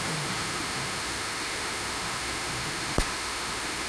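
Steady, even hiss of room noise in a large hall during silence, with one sharp click about three seconds in.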